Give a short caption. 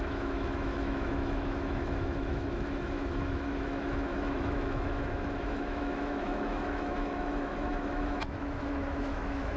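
An electric train runs on the line alongside.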